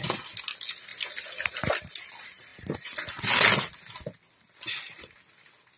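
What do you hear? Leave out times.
Plastic wrapping and packing tape being picked at and torn open by hand: irregular crackles and rips.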